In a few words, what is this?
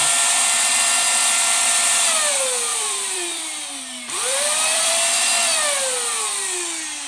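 vacuum cleaner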